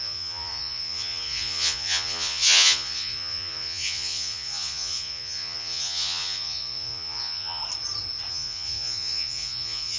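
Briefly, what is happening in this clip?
Water scooped from a plastic bucket and poured over potted plants, with scattered knocks of the plastic scoop and bucket.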